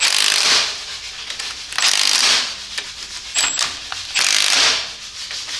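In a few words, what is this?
cordless power tool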